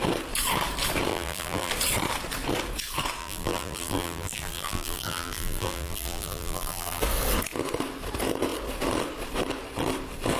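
Chunks of frosty crushed ice crunching as they are bitten and chewed, a rapid series of crisp crunches, several a second.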